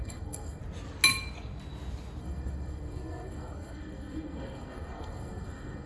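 Eating noodles with a fork: faint slurping and chewing, with one sharp, ringing clink of the metal fork against the tableware about a second in.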